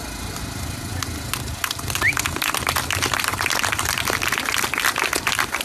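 Applause from a small open-air crowd: a few scattered claps at first, building to steady clapping from about one and a half seconds in, over a low steady rumble.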